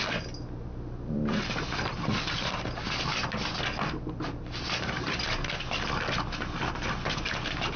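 Cat pawing and batting at a noisy cat toy: a quick run of small clicks and rustles that stops for about a second near the start and briefly again around the middle.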